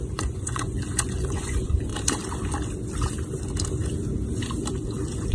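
Dry straw and grass crackling and rustling as it is handled, in scattered sharp crackles over a steady low rumble.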